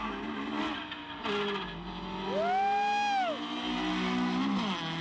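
Street-race cars accelerating hard, their engine pitch rising and dropping back with gear changes. Midway, a loud high-pitched tone rises, holds for about a second and falls away.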